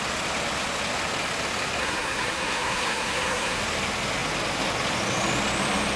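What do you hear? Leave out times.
Optare Solo single-deck bus pulling away from a stop, its engine running under a high-pitched whine that rises, dips and rises again as it gathers speed.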